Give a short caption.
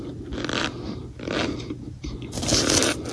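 A spoon digging into and scooping a heap of cornstarch.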